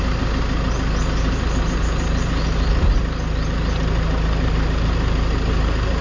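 Motorbike engine running steadily, with a brief thump about three seconds in.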